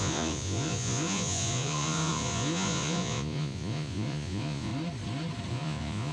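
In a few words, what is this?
jet ski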